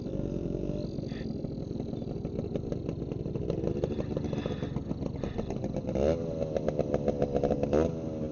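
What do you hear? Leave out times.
Two-stroke motorcycle engines running.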